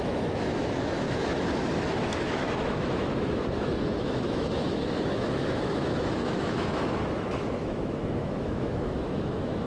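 Steady rush of ocean surf breaking and washing over the sand, with wind on the microphone.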